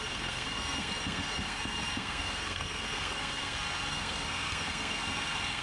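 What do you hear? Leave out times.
Cordless drill running steadily at speed with a yellow wheel pressed against a car's painted bumper, wearing down raised material so a number plate can sit flush.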